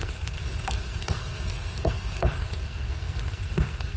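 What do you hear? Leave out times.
Wooden mallet knocking tent stakes into the ground to pitch a canvas tarp: a few single knocks.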